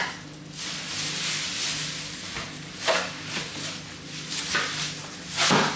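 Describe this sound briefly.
Packaging being handled while aluminium pots and lids are unwrapped: crinkling plastic wrap and rustling cardboard, broken by light knocks and a couple of brief metallic clinks.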